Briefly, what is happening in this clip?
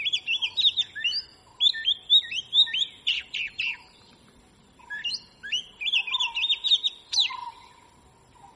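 Oriental magpie-robin singing.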